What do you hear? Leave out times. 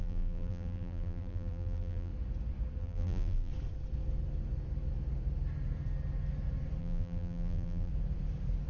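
Moving bus heard from inside the cabin: a steady low engine and road rumble, with a few brief knocks and rattles.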